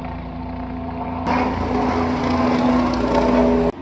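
A motor engine running close by at a steady pitch, growing louder about one and a half seconds in, then cutting off suddenly near the end.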